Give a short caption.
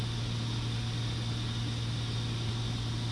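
Steady drone of a Piper Cherokee Six's six-cylinder Lycoming engine and propeller in flight, a constant low hum that does not change.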